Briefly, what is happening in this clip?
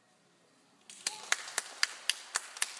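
Applause.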